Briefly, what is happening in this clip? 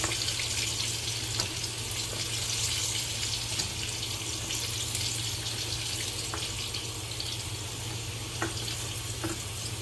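Battered chicken pieces deep-frying in hot oil.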